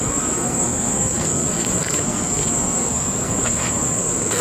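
Crickets chirping in a steady, continuous high trill. A few faint clicks sound in the middle, and a short noisy rustle comes near the end.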